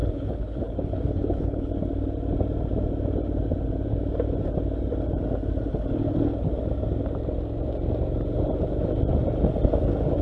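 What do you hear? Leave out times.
Honda NC700 motorcycle's parallel-twin engine running as it rides over a rough gravel track, heard from on board with wind noise and rattling from the rough surface.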